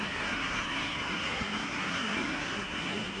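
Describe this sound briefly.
Steady heavy road traffic passing close by: car, van, motorcycle and truck engines running, with a low engine drone and tyre noise.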